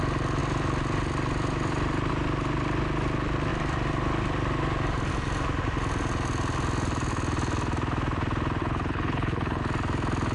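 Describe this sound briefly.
Dirt bike engine running steadily at an even pace, with no big revs.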